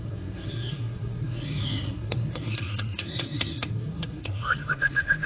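Indian ringneck parakeet calling: short arching chirps, then a quick run of sharp clicks mixed with short calls. Near the end a whistle rises and holds one steady note.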